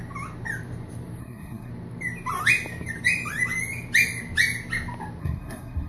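Puppies yipping in play: a couple of faint high-pitched yips near the start, then a quick run of about seven short yips about halfway through.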